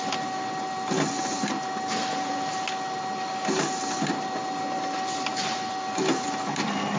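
Kodak 9125c production document scanner running a colour duplex scan, feeding paper. A steady high whine from its transport runs throughout, with a hissing swish every second or two and light clicks.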